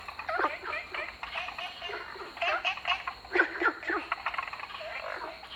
Fuyang Eco Park, Taipei City - Frog sound
In the park, Frog sound
Zoom H2n MS+XY
Taipei City, Taiwan, 5 July